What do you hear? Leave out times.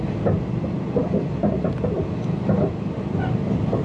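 Passenger train running on the rails, heard from inside the carriage: a steady low rumble with frequent irregular clicks and knocks from the wheels and carriage.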